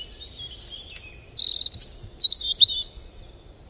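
Songbirds chirping and singing: a rapid string of high whistles, chirps and short trills, loudest in the middle and fading out near the end.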